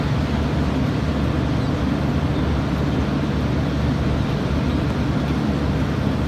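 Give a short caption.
Beach ambience: a steady low rumble and hiss of ocean surf and wind, with no distinct events.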